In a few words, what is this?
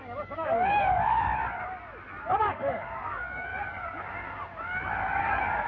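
cries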